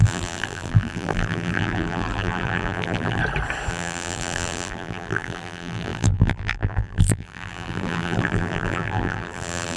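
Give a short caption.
Scuba regulator breathing heard underwater through a camera housing.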